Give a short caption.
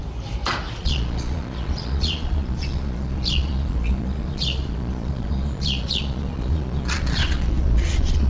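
Small birds chirping.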